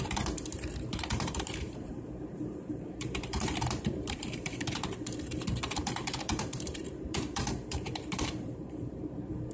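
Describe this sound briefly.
Fast typing on a computer keyboard in two bursts of rapid key clicks.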